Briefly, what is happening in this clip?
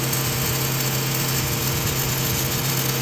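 Stick-welding arc crackling steadily while a root pass is laid on a steel stair-stringer splice, with the steady hum of an engine-driven welder running underneath.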